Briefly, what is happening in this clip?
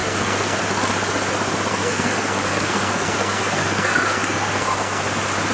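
Steady rushing of river water over rocks and shallow rapids.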